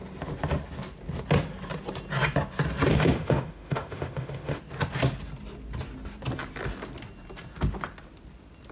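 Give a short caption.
Cardboard box being opened and unpacked: irregular taps, clicks and rustling of cardboard flaps and wrapping paper.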